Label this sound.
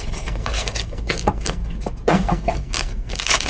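card pack wrapper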